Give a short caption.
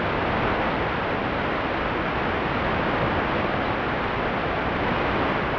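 Steady, even hiss of static with no motor tone in it, the noise of an analog 5.8 GHz FPV video receiver's recorded audio channel.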